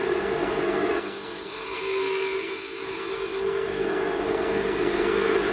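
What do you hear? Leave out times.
Bench grinder motor finishing its run-up to speed.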